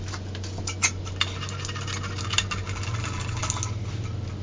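Scattered light clicks and metallic taps from handling a metal air pipe with a rubber coupling and hose clamp as it is fitted to a metal forge stand, over a steady low hum that stops near the end.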